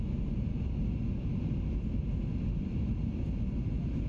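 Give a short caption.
Aircraft in flight: a steady, low rumble of engine and airflow noise that holds even throughout.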